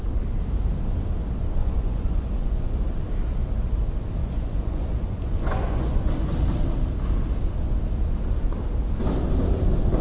Brussels, Belgium - Discarded VHS tape fluttering in the wind
This old factory is now completely full of discarded junk, including quite a lot of VHS tape, which has in time unwound itself from its containment, and dissipated throughout the building in long, fluttery drifts. Because so much of the glass from the windows is missing inside the derelict building, the wind rips right through the space, shaking all the things in its path; loose panes of glass, heavy doors that hang in their frames, and the VHS tape that has been left lying around.
21 June 2013, 14:30